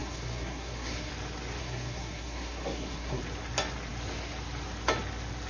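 A frying pan of bamboo shoots in broth simmering and sizzling steadily while a wooden spatula stirs it, with a few light knocks of the spatula against the pan in the second half.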